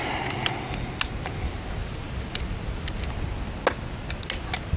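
Scattered light clicks and taps of small objects handled on a wooden bench. The sharpest click comes about four seconds in, and a quick run of smaller clicks follows near the end.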